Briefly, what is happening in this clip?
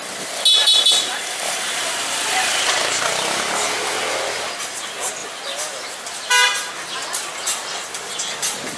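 Busy street ambience with passers-by talking, broken by a vehicle horn tooting.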